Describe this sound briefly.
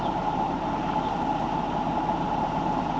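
Steady driving noise of a car on the road, a constant hum over road noise that holds the same level throughout.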